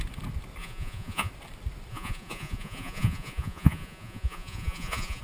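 Mountain bike clattering over roots and rocks: irregular low thumps from the tyres and suspension hitting the ground, with sharp rattling clicks from the chain and frame, and one harder knock about four seconds in.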